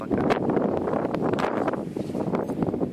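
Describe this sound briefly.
Wind buffeting the microphone in a loud, steady rush, with a few knocks as the camera is handled and turned.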